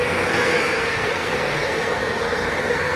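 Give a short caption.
Electric racing go-karts running on the track, their motors giving a steady whine over tyre and track noise.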